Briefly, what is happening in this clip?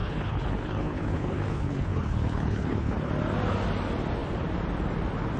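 Steady road traffic on a busy city street.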